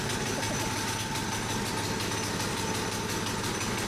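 Minibike's small single-cylinder engine running steadily at idle just after being pull-started, with a rapid, even firing beat.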